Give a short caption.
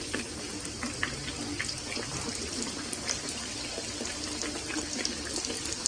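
Yeast-dough beignets frying in hot oil in a shallow pan: a steady sizzle of many small crackling pops.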